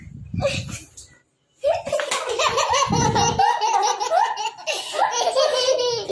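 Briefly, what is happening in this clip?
Young children laughing hard: a few short bursts, a brief pause.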